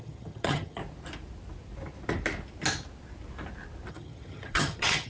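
Small sharp clicks and clacks of plastic Technic-style building parts being handled and pulled on the upturned truck chassis, about seven in all, the two loudest close together near the end.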